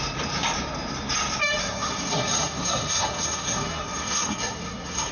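Tata six-tyre trucks' diesel engines running as the trucks pull away, a steady low rumble, with one short horn toot about one and a half seconds in.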